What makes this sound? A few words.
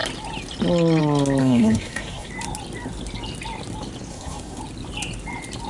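voice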